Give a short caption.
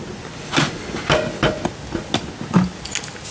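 Irregular light clicks and taps of hands handling cables and plastic parts inside a PC case, a dozen or so scattered sharp ticks with no rhythm.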